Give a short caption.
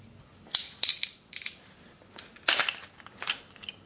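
Metal bicycle tool and fork parts clicking and clinking as they are handled.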